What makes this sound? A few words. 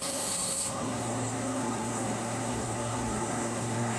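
air compressor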